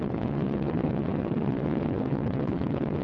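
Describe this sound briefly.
Steady wind noise buffeting the microphone during a snowstorm, a constant low rush with no breaks.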